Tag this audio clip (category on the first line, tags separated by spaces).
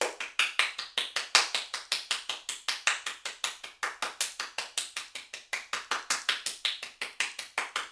Sound effects > Human sounds and actions
person solo indoor NT5 clap AV2 XY individual Tascam Solo-crowd Applauding FR-AV2 Applaud clapping Applause Rode